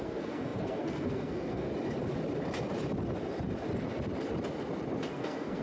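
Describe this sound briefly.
Diesel passenger train running along the line, heard from its window.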